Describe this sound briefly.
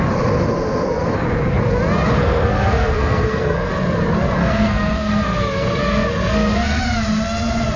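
iFlight Nazgul Evoque F5 five-inch FPV quadcopter's motors and propellers whining as heard on board, flown at high throttle. The pitch wavers up and down with throttle changes over steady wind rush.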